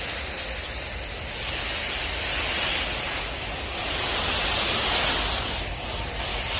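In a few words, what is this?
water spray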